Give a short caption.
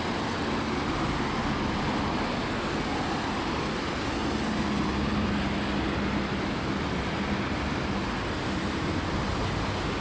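Steady road traffic on a rain-soaked street: cars and a bus passing, their tyres hissing on the wet asphalt.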